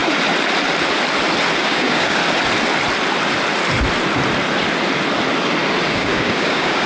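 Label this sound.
waves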